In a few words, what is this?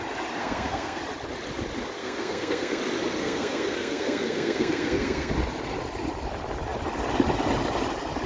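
ocean waves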